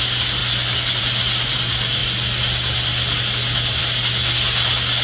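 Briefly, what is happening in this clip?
Aluminium pressure cooker hissing steadily as steam escapes past its weighted valve: the cooker is up to pressure and cooking.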